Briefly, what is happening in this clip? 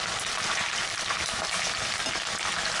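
Food frying in hot oil in a cooking pan.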